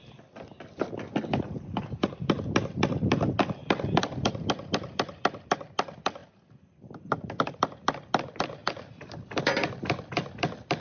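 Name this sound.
hammer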